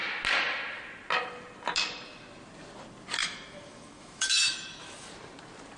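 Mallet blows on a wooden block held against a sheet-metal casting form, two about half a second apart, knocking the form loose from hardened cast resin. A few scattered metallic clinks follow, with a short rattle about four and a half seconds in as the metal form is handled.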